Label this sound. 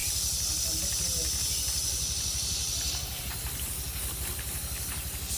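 garden hose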